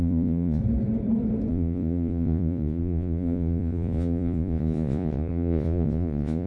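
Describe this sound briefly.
Tram running along its route: a steady low rumble of wheels on rails, with the hum of the traction motors shifting in pitch.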